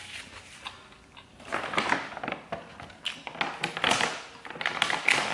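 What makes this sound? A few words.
chip bag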